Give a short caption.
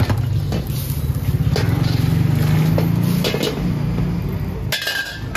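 Metal ladle and wire strainer clanking in a wok of boiling water over a gas burner.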